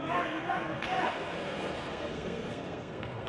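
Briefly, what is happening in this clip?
Ice rink ambience during a stoppage in play.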